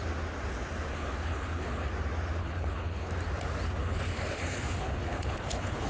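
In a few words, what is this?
wind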